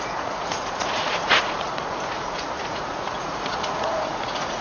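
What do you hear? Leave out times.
Steady background noise with faint clicks and knocks.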